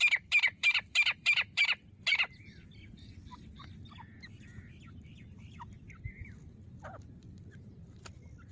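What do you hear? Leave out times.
Grey francolin (teetar) calling.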